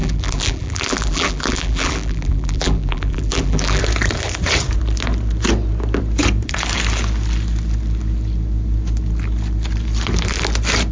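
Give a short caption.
Glossy slime mixed with clay and glitter being stretched and pressed by hand, giving sticky crackles and pops of air pockets in dense clusters.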